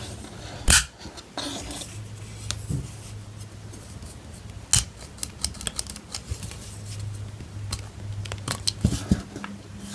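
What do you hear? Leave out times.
Cold Steel Pocket Bushman folding knife being worked by hand: sharp metal clicks and snaps as the blade is opened, locked and folded shut.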